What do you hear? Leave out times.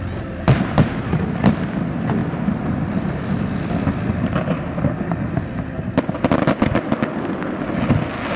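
Aerial fireworks display.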